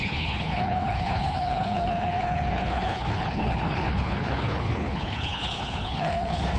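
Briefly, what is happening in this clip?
Onboard sound of a racing go-kart lapping an indoor track: a steady low rumble under a whine that rises and falls with speed. Short tyre squeals come repeatedly through the corners.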